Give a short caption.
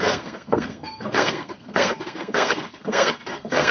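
Banana trunk being chopped into thin slices with a long-bladed knife on a wooden block.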